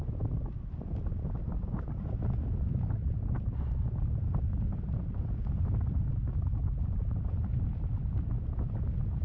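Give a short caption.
Wind buffeting the microphone of a camera hanging from a parasail high above the sea: a steady low rumble that swells and eases.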